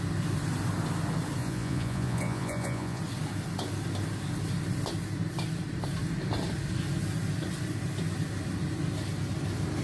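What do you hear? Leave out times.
Steel ladle scraping and clinking against a wok now and then while chicken and noodles sizzle in it. Under it runs the loud, steady roar of a gas wok burner.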